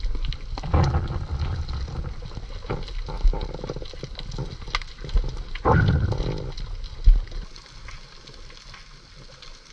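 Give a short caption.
Sea water sloshing and splashing.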